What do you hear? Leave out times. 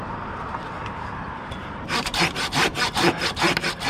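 Dry, dead maple wood rasping and cracking as limbs are worked in the tree.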